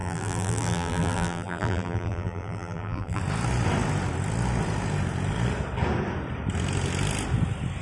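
Tractor's diesel engine running steadily, a low and even sound.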